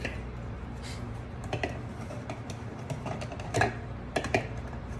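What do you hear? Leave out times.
Irregular plastic clicks and taps from a small Toastmaster food chopper as its bowl and lid are pressed and twisted; the motor does not run because the lid is not locked down.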